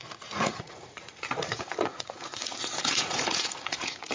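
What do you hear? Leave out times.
A cardboard trading-card blaster box being handled and opened by hand.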